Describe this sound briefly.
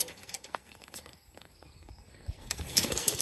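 Hand lever tube bender and a steel fuel line being handled.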